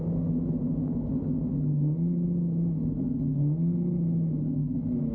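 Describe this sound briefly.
Car engine running with a steady drone.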